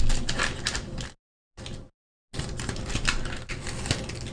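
Foil trading-card booster-pack wrapper being torn open and crinkled in three short bursts of crackling, the first starting sharply and loudest.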